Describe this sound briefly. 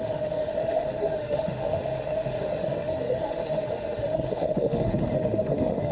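Underwater sound picked up by a camera on a scuba dive.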